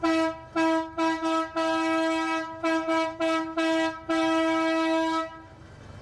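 The railcar's horn sounding in a rapid, uneven series of about a dozen steady one-pitch toots, mostly short, with a longer blast about one and a half seconds in and a final long blast that stops near the end.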